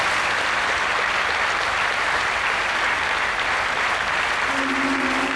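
Audience applauding steadily. About four and a half seconds in, a single low held note from the band's instruments comes in under the clapping.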